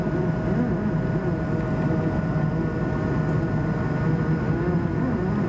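Steady cabin noise of an Airbus A220-300 (Bombardier CS300) climbing after takeoff: the low rumble and rushing airflow of its Pratt & Whitney PW1500G geared turbofans, with a couple of thin steady tones over it.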